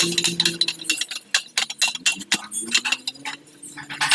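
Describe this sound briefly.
Hand tools and metal engine parts clicking and clinking during hands-on engine assembly.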